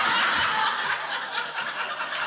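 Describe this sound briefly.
Studio audience laughing together in response to a punchline.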